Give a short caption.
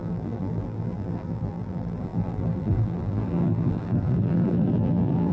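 Wind rushing over the microphone of a moving motorcycle.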